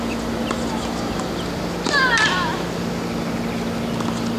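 Outdoor background with a steady low hum and a few faint knocks. About two seconds in, a brief wavering high-pitched call that wobbles up and down in pitch.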